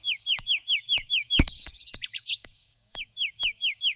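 A bird singing faintly: a run of quick downward-slurred whistles, about four a second, ending in a rapid high trill; after a short pause the whistles start again near the end.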